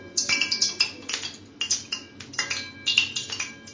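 Metal rose cake mould knocking and clinking against the metal kadai as it is reheated in the oil: irregular taps, some ringing briefly.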